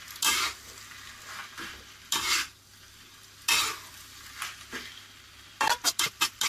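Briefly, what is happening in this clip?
Metal spoon scraping and clanking against a wok while stir-frying flat rice noodles (kwetiau) with mustard greens, over a faint sizzle.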